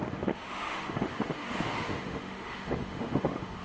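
Wind buffeting the camera microphone in irregular gusts, over a steady outdoor background hum.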